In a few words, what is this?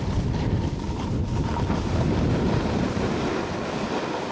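wind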